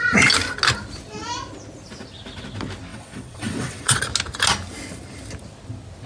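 Sharp metallic clicks and clinks of a ratchet, socket and extension on the engine, the loudest two about four and five seconds in. Near the start there is a short high-pitched wavy cry, twice.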